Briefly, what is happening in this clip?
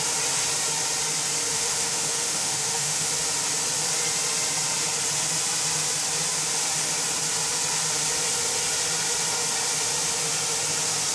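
Propellers of six small quadcopter drones flying together, a steady buzz of several overlapping tones with a strong hiss above it.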